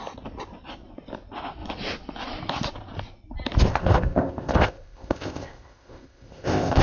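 Rustling and bumping handling noise: fabric rubbing and scraping close to the microphone, with a few louder knocks about four and five seconds in, a brief near-silent gap, then a louder burst of rustling near the end.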